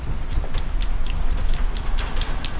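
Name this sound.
paint bottle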